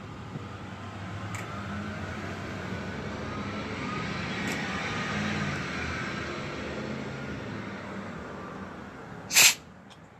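A passing vehicle, its engine and road noise swelling over several seconds and then fading. About nine seconds in comes a short loud hiss, the loudest sound.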